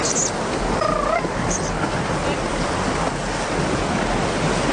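North Sea surf rushing steadily onto the beach, with wind buffeting the microphone.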